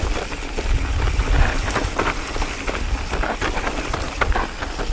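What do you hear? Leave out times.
Mountain bike clattering down a rocky trail: continuous rattling and knocking of tyres and frame over loose rock, with wind rumbling on the microphone.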